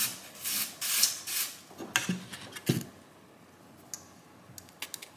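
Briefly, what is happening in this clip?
Workbench handling noises: a printed circuit board slid and repositioned across the bench mat in several scraping strokes.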